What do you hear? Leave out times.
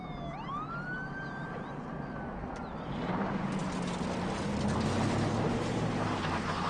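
Police siren wailing, its pitch slowly rising and falling, over a car engine running.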